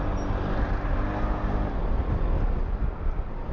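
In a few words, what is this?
scooter engine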